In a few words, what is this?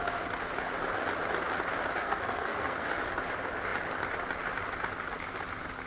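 crowd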